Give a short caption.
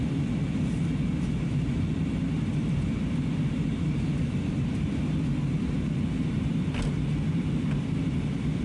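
Steady in-flight cabin noise inside an Airbus A320-232: airflow over the fuselage and the drone of its IAE V2500 engines, mostly low.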